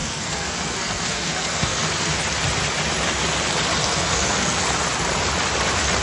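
Water rushing over a small river weir: a steady, even rush of white water that grows slightly louder.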